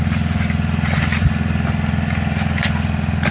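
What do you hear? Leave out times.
A garden tool digging planting holes in the soil: scattered sharp strikes, a few of them louder.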